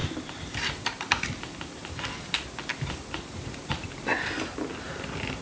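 Resealable plastic screw-top stopper being twisted onto a glass sparkling wine bottle: faint, irregular small ticks and scrapes from the threads, with no clear double click of a full seal.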